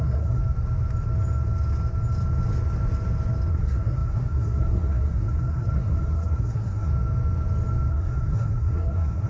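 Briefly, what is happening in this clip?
Cabin noise of a Boeing 777-200ER rolling on the ground after landing: a loud, steady low rumble from the wheels and airframe, with a steady whine from the engines.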